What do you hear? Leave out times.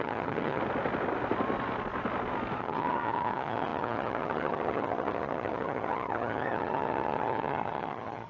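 Helicopter rotor beating in a fast, steady run of thuds.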